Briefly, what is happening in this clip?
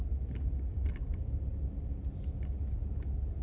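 Car driving on the road.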